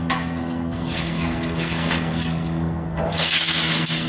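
Steel tape measure being pulled out along a steel tube, its blade scraping and rattling, with light metal clicks; a loud scraping rush about three and a half seconds in, then a few sharp clicks. A steady low hum runs underneath.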